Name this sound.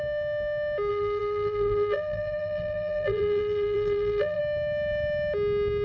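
crossing siren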